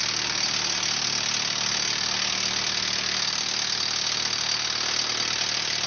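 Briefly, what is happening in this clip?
Milwaukee 3/4-inch impact wrench hammering without let-up on a seized 2 1/4-inch nut of a dozer blade mount.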